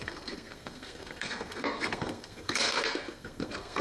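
Cardboard box and plastic wrapping handled as the box is opened and its contents slid out: irregular rustling and crinkling with a few sharp clicks, busiest about two and a half seconds in and near the end.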